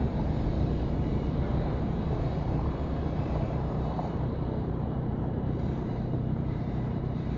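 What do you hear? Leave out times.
Construction site ambience dominated by a heavy machine's engine running steadily, a low rumble with a steady hum.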